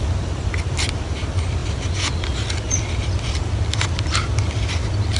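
Razor blade of a Razor-Lite EDC knife shaving thin curls off a damp wooden stick: a handful of short, faint scraping strokes, irregularly spaced.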